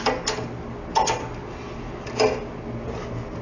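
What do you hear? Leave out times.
Steel wrenches clicking and clinking against the rocker-arm adjuster and lock nut of a small overhead-valve engine as the valve lash is set. The clinks are scattered.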